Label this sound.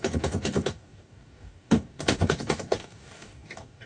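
pops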